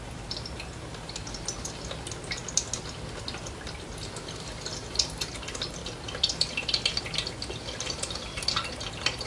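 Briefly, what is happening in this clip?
UV ink pouring from an upturned plastic bottle into a UV printer's ink tank.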